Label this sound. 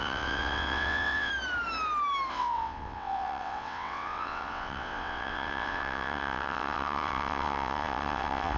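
siren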